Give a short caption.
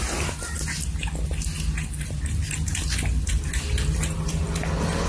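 A cat lapping water from a paper cup.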